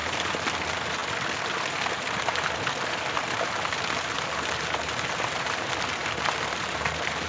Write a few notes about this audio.
Sounds from the fountain Beauty at the New York Public Library entrance.